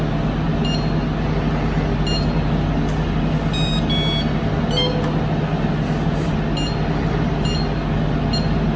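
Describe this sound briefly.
Beko dishwasher's touch control panel giving short, faint high beeps as its buttons are pressed.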